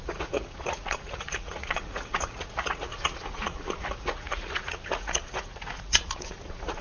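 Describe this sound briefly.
Close-miked chewing and biting of a mouthful of Vienna sausage and kimchi jjim, many small clicks.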